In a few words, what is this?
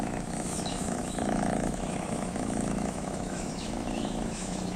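cat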